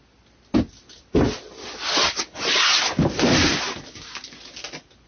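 Cardboard shipping box being picked up and handled: two sharp knocks about a second in, then a few seconds of cardboard scraping and rustling with another thump partway through.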